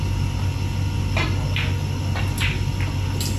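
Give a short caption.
Snooker balls clicking during play.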